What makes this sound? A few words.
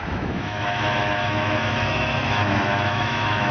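forage harvester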